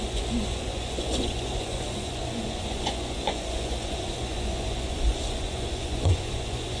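Steady low room hum with a few faint clicks and taps, and one sharper click about six seconds in.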